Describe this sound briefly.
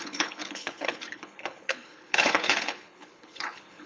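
Plastic chess pieces clicking and clattering against each other as hands sweep them off a roll-up chessboard.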